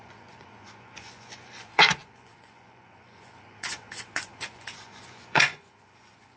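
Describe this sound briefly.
Tarot cards being shuffled by hand: a run of soft clicks and rustles of cards.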